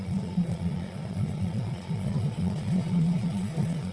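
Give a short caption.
Steady low rumble of background noise picked up by an open microphone, with no distinct events.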